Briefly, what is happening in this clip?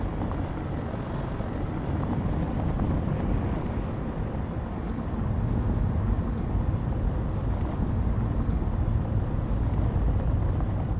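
Wind rushing over the microphone mixed with the low rumble of a moving SUV on a rough mountain road.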